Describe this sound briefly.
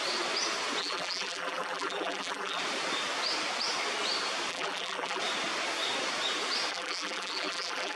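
Steady rush of river water, with many short, high chirps of small birds repeating throughout.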